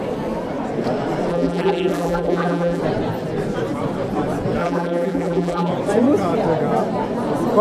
Museum Ludwig, Cologne, Opening Exhibition Gerhard Richter Abstract Paintings
Atmo at the opening of the exhibition "Abstract Paintings" by the German painter Gerhard Richter.
Cologne, Germany, 6 May 2009